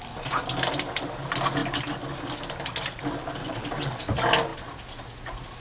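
Kitchen tap running into a stainless-steel sink while hands are washed under the stream. A short burst of voice comes about three-quarters of the way through.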